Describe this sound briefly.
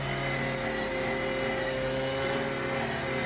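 Electric random orbital sander running steadily against the lip of a forged aluminium wheel, sanding out curb rash.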